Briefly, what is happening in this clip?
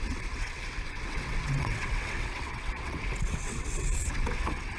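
Water rushing and splashing along the hull of a Laser sailing dinghy moving through choppy water, with wind buffeting the microphone as a steady low rumble. The level rises and falls with the waves, with a few brief hissy splashes of spray.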